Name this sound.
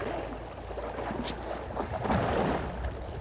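waves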